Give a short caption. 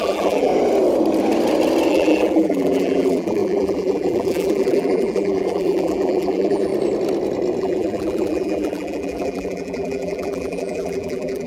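Traxxas TRX-4 RC crawler's electric motor and gearbox whining as it crawls over rock, the pitch wavering up and down with the throttle.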